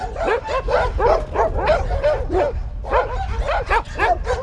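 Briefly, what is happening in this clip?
A pack of dogs vocalizing together: many short yelps, whines and barks overlapping without a break.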